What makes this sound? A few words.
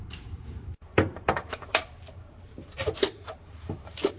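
ratchet wrench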